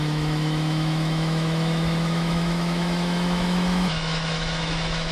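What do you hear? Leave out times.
BMW S1000XR's inline-four engine and exhaust running at a steady highway cruise, its pitch creeping slowly upward as speed builds.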